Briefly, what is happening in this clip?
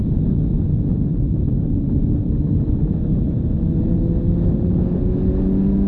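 Suzuki GSX-S750 inline-four with an IXRACE aftermarket exhaust running on the move, heard from the rider's position over wind and road rush.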